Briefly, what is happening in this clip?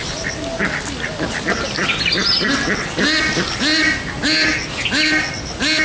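Ducks quacking.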